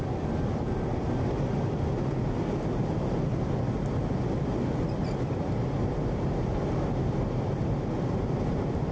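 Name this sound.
wind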